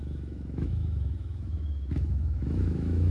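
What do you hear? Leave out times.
Royal Enfield Scram 411 single-cylinder motorcycle engine running, its pitch rising and falling with the throttle.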